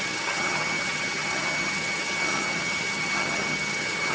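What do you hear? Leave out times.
Benchtop oscillating spindle sander running together with the shop vacuum on its dust port, a steady machine noise with a high whine and a soft regular pulsing. A small metal part is pressed against the sanding drum.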